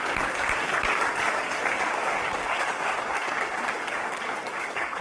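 Audience applauding, with a few loud single claps close by in the first second, then steady clapping that begins to fade near the end.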